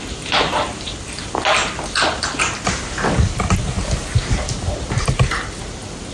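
A mother cat licking and grooming her kittens: faint, short licking strokes at irregular intervals, with a run of soft low bumps from movement about halfway through.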